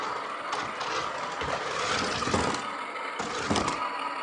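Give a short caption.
New Bright Hot Wheels radio-controlled monster truck driving about on a tile floor: the steady whine of its electric drive motor, with knocks and rattles from its plastic body and big tyres.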